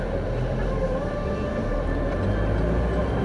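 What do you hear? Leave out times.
Truck engine and road noise heard from inside the cab while driving slowly.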